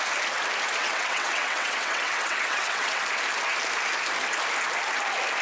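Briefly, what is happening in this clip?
Concert audience applauding.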